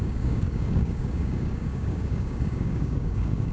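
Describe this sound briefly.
Motorcycle cruising at steady road speed, heard from a camera mounted on the bike: a constant low rumble of engine, wind and road noise with no change in pace.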